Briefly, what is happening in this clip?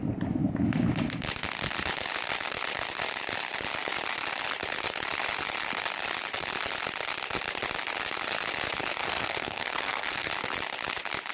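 Ground fountain firework spraying sparks.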